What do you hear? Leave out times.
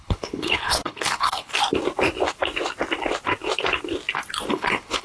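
Close-miked chewing of a sticky, stretchy marshmallow.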